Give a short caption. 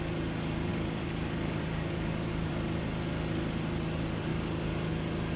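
Steady low mechanical hum holding one pitch throughout, with a faint steady high-pitched hiss above it.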